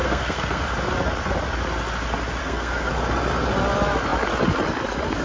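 Vehicle engine running under a steady low rumble, with tyre and road noise jolting over a rough dirt and stone track.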